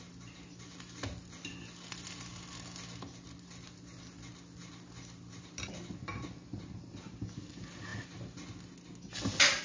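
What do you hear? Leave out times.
French toast frying in oil in a nonstick pan, sizzling and crackling softly, over a low steady hum.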